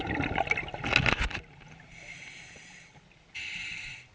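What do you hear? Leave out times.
Scuba diver breathing underwater through a regulator: a hissing inhale.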